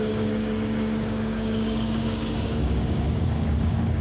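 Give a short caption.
Engine idling steadily, a hum that creeps slightly up in pitch.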